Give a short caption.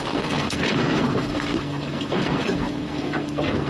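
Small fishing boat on open water: wind on the microphone, water noise and irregular knocks.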